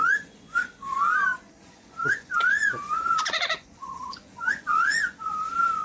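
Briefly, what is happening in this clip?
Pet parakeet whistling: a string of short warbling whistled phrases that swoop up and down, with a few brief harsh squawk-like sounds between them.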